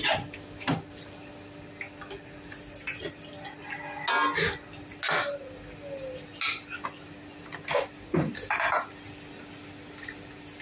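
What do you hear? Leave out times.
Metal spoon and fork clinking and scraping against a ceramic plate while eating fried noodles. The clicks are irregular, with a few longer, louder scrapes.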